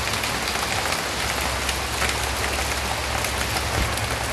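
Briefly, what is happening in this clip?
Steady outdoor background hiss with a low rumble underneath.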